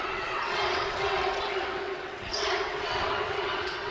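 A basketball bouncing on a hardwood court during live play, under the murmur of an arena crowd and a steady hum.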